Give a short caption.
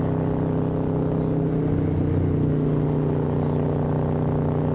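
Harley-Davidson Sportster 1200 V-twin engine with a Screamin' Eagle Stage IV build, running under way at a steady cruising note.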